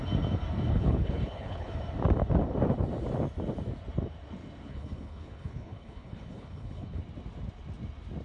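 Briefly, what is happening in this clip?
Freight train of container flat wagons passing behind a Class 66 diesel locomotive.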